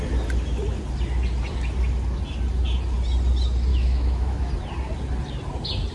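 Birds chirping in short, repeated calls over a steady low rumble.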